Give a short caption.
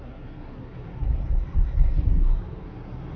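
Dump truck's diesel engine running, heard from the cab.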